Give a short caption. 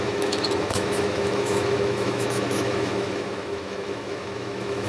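Paper index cards rustling as they are handled and held up close to the microphone.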